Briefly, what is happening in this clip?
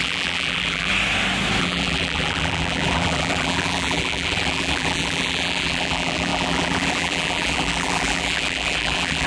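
Rainy city street ambience.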